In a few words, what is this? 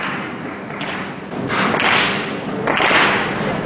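applause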